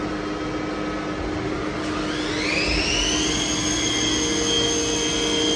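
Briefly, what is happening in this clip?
Spindle of a HURCO BMC 30/M CNC vertical machining centre running up to speed.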